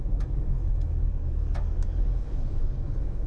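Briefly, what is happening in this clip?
Steady low road and engine rumble heard from inside a car driving on a wet road, with scattered sharp ticks of raindrops hitting the windscreen.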